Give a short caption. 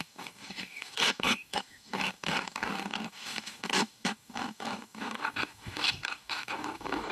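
A knife blade scraping and sawing through a thin clear plastic soda bottle, the plastic crackling and clicking.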